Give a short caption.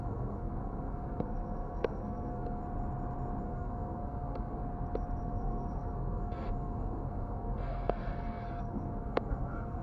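Steady road and engine noise of a car driving, heard inside its cabin, with scattered light ticks and clicks.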